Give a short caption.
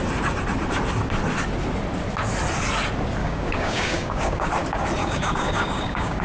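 Chalk writing on a chalkboard: light taps and short scratching strokes as letters are formed.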